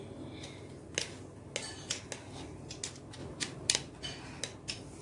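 Scattered light clicks and taps of kitchen utensils against glass bowls and jars, roughly one every second, over a steady low hum.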